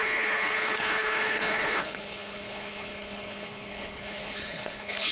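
Three stepper motors of a home-built CNC setup running a commanded X, Y and Z move: a steady whine of several pitches that stops abruptly about one and a half seconds in as the move ends. A fainter steady hum stays after, with a few light clicks near the end.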